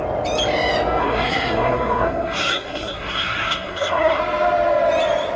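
Several harsh, bird-like squawking calls, one long call near the end, over a dense noisy background; the sound cuts off abruptly just before the end.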